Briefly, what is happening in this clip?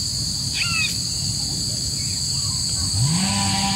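Frogs calling.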